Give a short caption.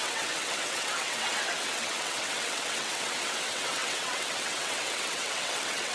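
Waterfall crashing into its plunge pool.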